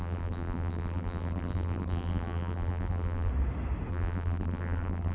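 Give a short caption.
Outdoor ambience.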